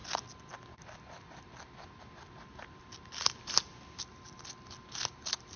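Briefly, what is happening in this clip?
Rabbit biting into a wedge of watermelon and chewing it.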